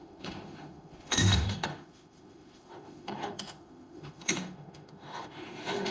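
Metal tools and a valve-train spring being handled on a BMW N52 cylinder head: scraping and rubbing with scattered clinks, the loudest a short clatter about one and a half seconds in, and a sharp click a few seconds later.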